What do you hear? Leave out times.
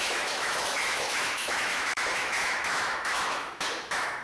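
Pool balls clacking together as a shot plays out.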